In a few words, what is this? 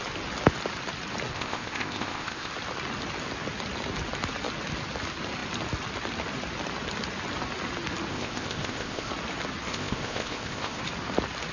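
rain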